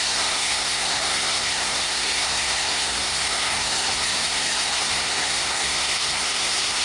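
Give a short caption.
Narrow waterfall splashing steadily into a pond.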